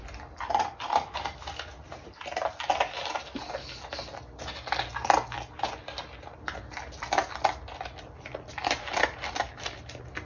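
A golden retriever puppy crunching small pieces of dry kibble off a hardwood floor, one piece after another in irregular crisp crunches.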